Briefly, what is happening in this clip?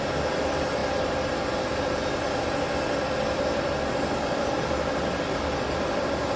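Gas nitriding furnace machinery running: a steady, loud whine that slowly rises in pitch, over a constant mechanical hiss.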